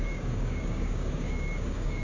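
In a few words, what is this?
bus beeper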